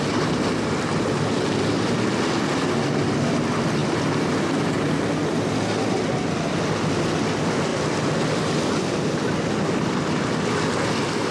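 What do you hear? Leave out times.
Wind buffeting the microphone over choppy river water, with the steady low hum of a sailboat's engine as it motors past under power.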